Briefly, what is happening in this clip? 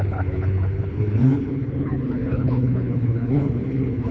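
Sport motorcycle engine revving hard during stunt riding. Its pitch dips and climbs.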